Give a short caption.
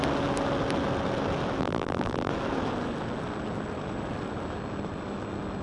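Electric motor and propeller of a Precision Aerobatics Extra 260 model plane in flight, heard from a camera taped under the airframe: a steady drone under heavy wind rush on the microphone.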